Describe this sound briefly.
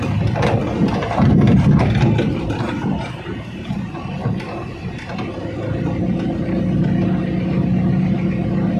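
Mitsubishi L300 pickup's engine running, heard from inside the cab on a rough dirt road, with cab rattles and a few sharp knocks as it jolts over bumps.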